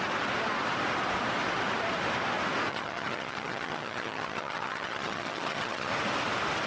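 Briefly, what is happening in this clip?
Heavy rain pouring down in a thunderstorm: a loud, steady hiss of downpour on grass and standing water.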